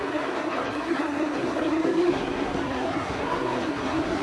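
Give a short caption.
Passenger train hauled by an EP07 electric locomotive rolling slowly past, a steady rumble of the coaches' wheels on the rails.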